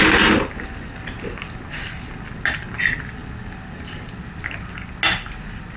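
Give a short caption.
Wooden spatula stirring through a stainless steel pan of braising tofu and gravy, with a handful of short knocks and scrapes against the pan.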